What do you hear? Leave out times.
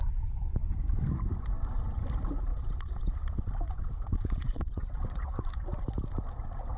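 Underwater sound picked up by an action camera in its waterproof housing: a muffled, steady rush and gurgle of water, heavy in the low end, with a dense crackle of small clicks.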